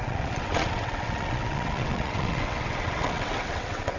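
Motorcycle engine running at low riding speed with a steady low rumble, heard from the rider's own mount. A sharp knock near the end.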